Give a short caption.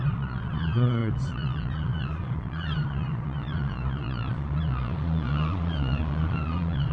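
A big flock of gulls calling at once overhead, a dense and unbroken din of overlapping squawks: a seagull squabble, which the filmer puts down to crows hassling the gulls. A steady low hum runs underneath.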